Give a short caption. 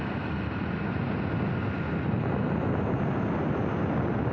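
Wind buffeting the phone's microphone from riding on an open vehicle along a road, over a steady engine drone.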